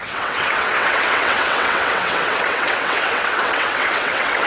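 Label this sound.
applause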